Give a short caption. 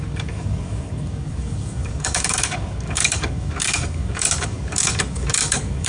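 Irregular sharp metallic clicks and ticks from hand tools working on the motorcycle's engine guard mounting.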